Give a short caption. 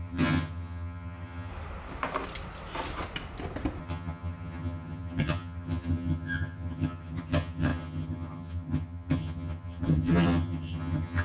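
Workshop work on metal parts with hand tools: irregular sharp clicks, taps and knocks.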